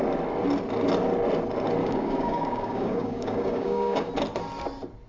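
Brother ScanNCut CM350 cutting machine running a cut in self-adhesive vinyl, its motors whirring steadily with small clicks. It stops suddenly near the end as the cut finishes.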